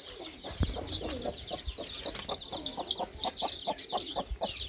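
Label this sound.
chicken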